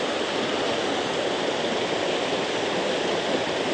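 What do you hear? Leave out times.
Water rushing steadily through a channel, still pouring in: a constant, even rush with no breaks.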